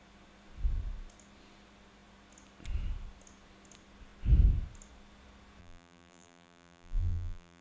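Computer mouse clicks: several light, sharp ticks scattered through. Four dull low thumps, louder than the clicks, are spread across the same stretch.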